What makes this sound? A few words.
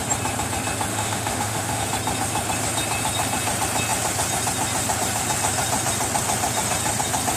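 combine harvester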